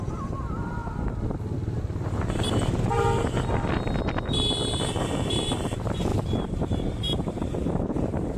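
Steady rumble of wind and road noise from a moving TVS Raider 125 motorcycle. A vehicle horn toots once about two and a half seconds in, and brief high-pitched tones sound about four and a half seconds in.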